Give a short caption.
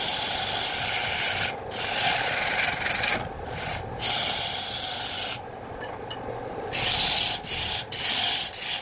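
Lathe gouge cutting into a spinning blank of reddish wood: a continuous rough scraping and hissing cut as shavings spray off, broken by a few brief gaps.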